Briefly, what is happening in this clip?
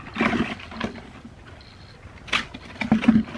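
Cordless drill-driver run in about a dozen short bursts, backing screws out of an amplifier's metal front panel, with handling clatter and scraping of the sheet-metal chassis between the bursts.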